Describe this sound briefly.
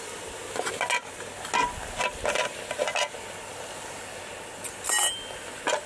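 Hot water poured from a kettle into a metal teapot, a steady watery hiss.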